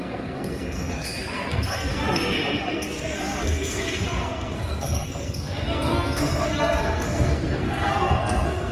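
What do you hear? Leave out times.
A futsal ball being kicked and bouncing on a wooden sports-hall floor, the knocks coming irregularly throughout and echoing in the large hall, with voices calling out over the play.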